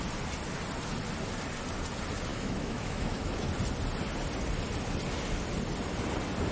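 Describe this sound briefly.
Steady heavy rain falling through leafy trees.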